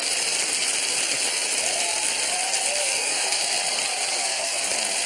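Studio audience applauding steadily, a dense even clatter of many hands clapping, with a faint voice underneath.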